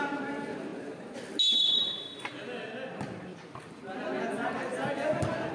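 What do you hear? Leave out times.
Futsal match in a covered hall: players and spectators calling out, with short thuds of the ball being kicked.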